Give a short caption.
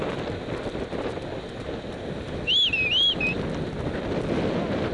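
Wind rushing over the microphone of a camera on a moving bicycle.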